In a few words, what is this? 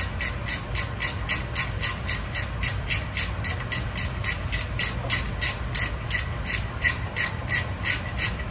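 ratchet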